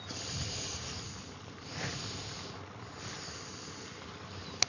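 A single sharp click of a putter striking a golf ball about four and a half seconds in. Before it, soft hissing swells and fades every second or two.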